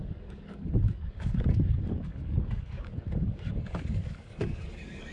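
Wind buffeting an action camera's microphone on an open boat, a low uneven rumble that swells and eases, with a few light knocks, the sharpest about four and a half seconds in.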